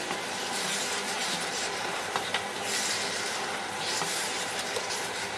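Wooden spatula stirring and scraping grated raw papaya cooking in milk and ghee in a nonstick pan, over a steady sizzle, with occasional light clicks of the spatula against the pan.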